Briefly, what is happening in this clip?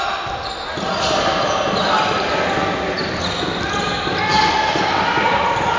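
Basketball bouncing on a hardwood court during live play in a large hall.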